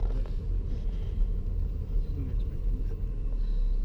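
Steady low rumble of a Holden Commodore's engine and tyres heard from inside the cabin while it is being driven through a turn.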